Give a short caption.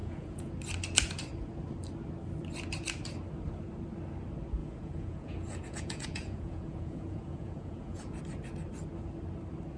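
Haircutting scissors snipping hair close to the microphone, in runs of several quick snips with short pauses between, over a steady low hum.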